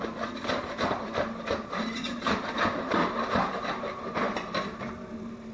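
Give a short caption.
Metal spatula scraping and tapping under a baked pizza crust on a metal pizza pan as the pizza is slid off onto a wooden cutting board: a run of short scrapes.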